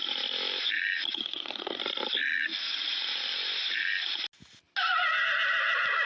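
Koala bellowing: a rough, rapidly pulsing call broken by short drawn-in snorts about every second and a half. After a brief break, a horse whinnies twice, louder, each call falling in pitch.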